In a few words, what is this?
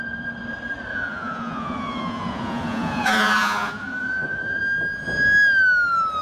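siren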